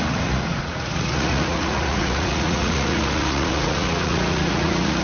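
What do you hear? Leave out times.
A motor-driven pump running steadily, feeding the helicopter spray boom as its nozzles spray.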